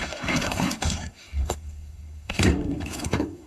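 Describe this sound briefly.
Handling noises: a handful of sharp knocks and clicks as a foam RC plane's fuselage and wing rod are handled.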